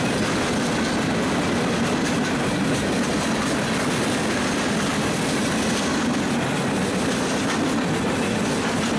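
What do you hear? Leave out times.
Freight train of open hopper cars rolling past close by: a steady, loud rumble and clatter of steel wheels on the rails.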